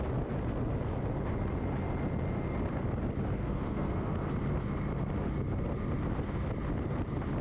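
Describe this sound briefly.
Kawasaki Vulcan 900 Custom's V-twin engine running steadily while the motorcycle cruises, mixed with wind rushing over the microphone.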